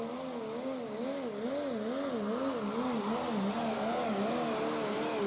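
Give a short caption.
Ford Super Duty pro stock diesel pulling truck running at full throttle while dragging a weight-transfer sled, its engine note loud and steady.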